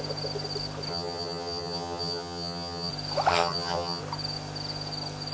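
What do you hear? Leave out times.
Crickets trilling at night in quick even pulses at a steady high pitch, over a steady low hum.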